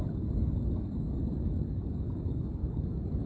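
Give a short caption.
Deep underwater ambience.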